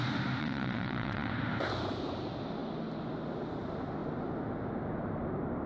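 Echoing rumble from a deep mine shaft as an object dropped into it falls, with one sharp knock about two seconds in as it strikes something; the rumble grows duller as the object goes deeper.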